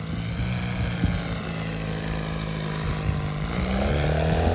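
Valach 170 engine and propeller of a 3.4 m radio-controlled Piper J3 Clipped Wing model in flight: a steady engine drone that rises in pitch and grows louder about three and a half seconds in.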